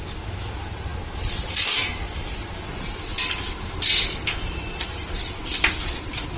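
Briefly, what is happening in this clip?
Scattered clicks and knocks of handling and clatter.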